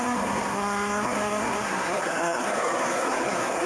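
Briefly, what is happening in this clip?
Car engine heard from inside the cabin under hard track driving.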